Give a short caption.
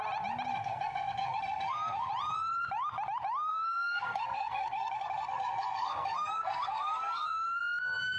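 Several police motorcycle escort sirens sounding at once, each repeating a quick rising whoop so that they overlap into a continuous wail.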